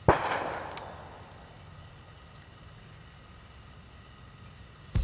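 A single sharp crack from a compound bow shot a third of a second in, its noise fading away over about a second. Crickets chirp behind it in short, evenly spaced high pulses.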